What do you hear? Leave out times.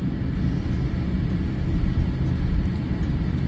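Steady low rumble heard inside an airliner cabin while it taxis to the gate after landing: the jet engines at idle and the wheels rolling over the taxiway.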